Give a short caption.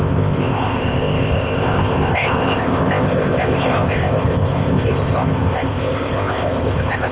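Inside a Mercedes-Benz Citaro C2 city bus under way: its diesel engine and ZF EcoLife automatic gearbox run with a steady low drone that swells and eases as the bus pulls and slows.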